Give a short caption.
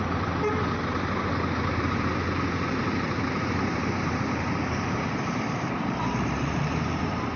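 Heavy diesel engines of coal haul trucks with tipper semitrailers running steadily, a low even drone with a fainter steady hum above it.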